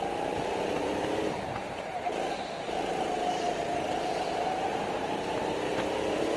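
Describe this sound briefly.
Go-kart engine heard from on board at racing pace, its revs rising and falling over and over as it accelerates down the straights and drops for the bends.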